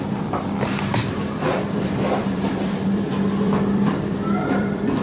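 Soft yeast dough being handled on parchment paper as rounds are pressed and poked into rings: faint scattered taps and rustles over a steady low hum.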